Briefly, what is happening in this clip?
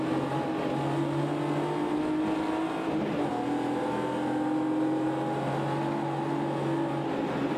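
A BMW track car's engine heard from inside the cabin, driven hard on a circuit lap.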